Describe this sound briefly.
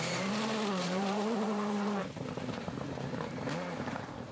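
Rally cars driven hard on a loose gravel stage, one after another, their engines revving up and falling back again and again through the gears. The tyres scrabble on the gravel. The sound changes abruptly a few times where one car gives way to the next.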